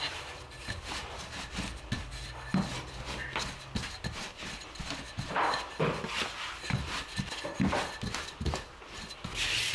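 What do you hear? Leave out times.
Noodle dough being worked by hand on a floured countertop.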